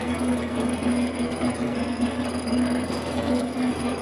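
Heavy earthmoving machine's engine running steadily as it drives over the dirt, heard from inside its cab as a loud, constant drone.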